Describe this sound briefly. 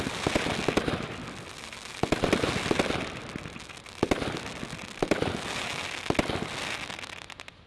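Grand Slam GS2352GB firework firing.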